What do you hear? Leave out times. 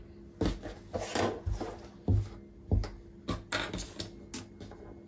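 Hands handling and smoothing swimsuit fabric on a table.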